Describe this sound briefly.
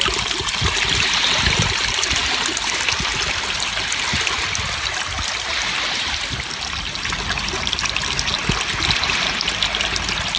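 Water trickling and splashing steadily from a granite column fountain down the stone into its pebble-filled basin.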